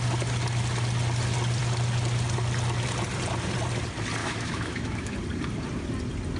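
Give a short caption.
Washing machine running with water in the tub: a steady motor hum under water churning and splashing.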